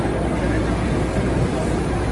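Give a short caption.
Steady hall background din: indistinct crowd chatter over a constant low hum, with no clear strokes or impacts from the machine. A few faint short high beeps sound now and then.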